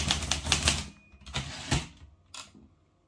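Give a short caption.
Olivetti Lettera 32 manual typewriter being typed on.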